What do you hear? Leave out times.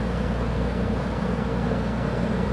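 JCB backhoe loader's diesel engine running steadily at a constant speed, with no revving.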